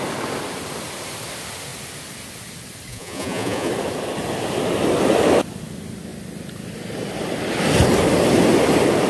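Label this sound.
ocean waves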